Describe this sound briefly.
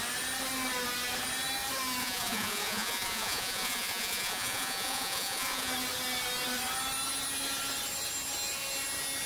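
Handheld power tool with a flat blade running, cutting away the old perished bath sealant: a steady motor whine whose pitch wavers and dips as the blade is pushed along the joint.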